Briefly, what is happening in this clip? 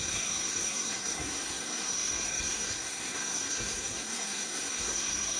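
High-speed CNC drill spindle running with a steady high whine as it drills a row of small facet holes into a plastic bangle, with a low, uneven pulsing underneath from the repeated drilling strokes.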